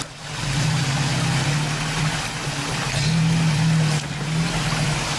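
1993 Toyota 4Runner's engine running at low speed as the truck crawls over rocks in a creek bed. The revs rise twice, about half a second in and again about two-thirds through.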